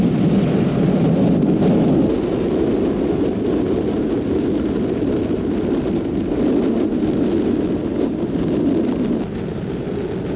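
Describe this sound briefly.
Ocean surf and wind on the microphone make a loud, steady low rumble.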